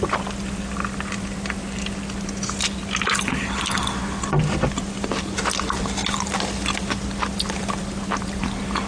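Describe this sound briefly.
Close-miked chewing and crunching of fried boneless chicken, with many small crisp bite clicks.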